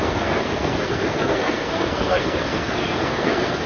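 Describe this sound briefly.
River water rushing steadily through a dam gate, with wind on the microphone.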